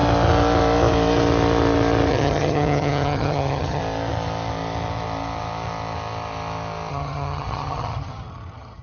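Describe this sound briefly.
Modified pickup truck engine at full throttle, dragging a weight-transfer sled down a pull track.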